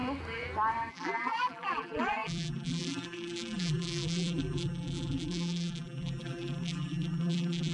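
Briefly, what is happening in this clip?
A small ATV (four-wheeler) engine running under load, its pitch rising and falling over and over as it is driven around the poles pulling an arena drag.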